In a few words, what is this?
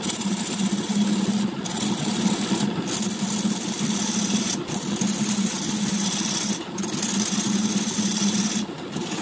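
wood lathe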